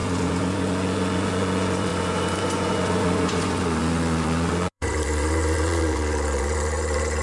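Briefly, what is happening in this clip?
UAZ-469 off-road vehicle engines revving up and down over and over, holding a steady note between the revs.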